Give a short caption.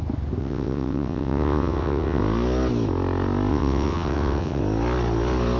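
Off-road vehicle engine running under way, loud and steady.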